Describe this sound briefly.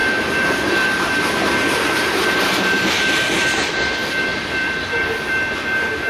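BNSF freight train's cars rolling past in a steady, unbroken rumble of wheels on rail, with a thin steady high-pitched ring above it.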